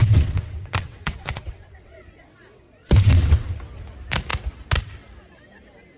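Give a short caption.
Fireworks going off.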